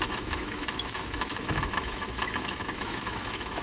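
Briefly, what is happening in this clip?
Water pouring in thin streams from the open block and exhaust-manifold drains of a boat's 3.0 engine, splashing and pattering below with many small irregular drips. The engine's cooling water is being drained so it cannot freeze in the block.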